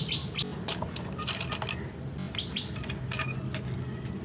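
Small clicks and knocks of a die-cast toy police car being handled and slid through a plastic car-carrier truck toy and down its ramp. Twice, near the start and about halfway through, a quick run of short high chirps.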